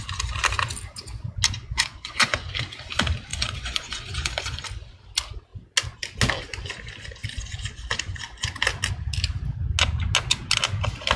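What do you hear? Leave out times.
Phillips screwdriver working the small screws that hold down a laptop battery: irregular sharp metallic clicks and ticks of the tool bit and screws on the metal and plastic chassis, a few louder taps among them.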